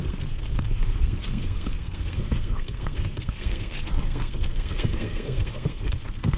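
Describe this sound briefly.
Nukeproof mountain bike rolling down a rough, dry dirt-and-rock trail.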